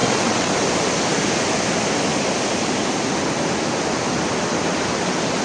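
Swollen river water rushing over a low concrete weir and churning below it, a steady even rush with no breaks.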